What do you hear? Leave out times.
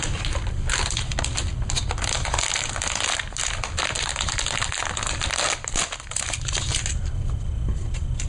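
Crinkling and rustling of a foil HeroClix blind-bag booster pack being handled and torn open by hand.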